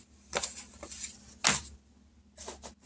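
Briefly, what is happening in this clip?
Paper envelopes and cash bills being handled, rustling in short scattered snatches with brief pauses between.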